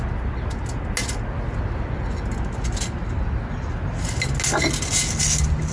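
Light clicks and taps of a glass bottle being turned on a brick ledge and marked with a pen, a few scattered ticks with a short squeak about four and a half seconds in, over a low steady background hum.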